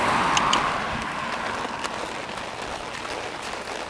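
A car passing on the highway: tyre and road noise swells in the first second and then slowly fades. A few light clicks sound near the start.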